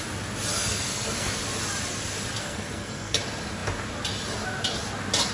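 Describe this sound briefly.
Stir-frying in a wok over a high-flame wok burner: food sizzling, and a metal ladle scraping and clanking against the wok several times, over a steady low roar.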